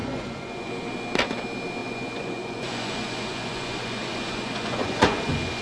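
Steady kitchen room hum and hiss with a faint high whine, broken by three short light knocks, the loudest near the end.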